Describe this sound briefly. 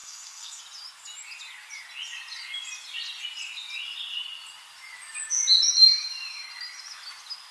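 Small birds chirping and singing.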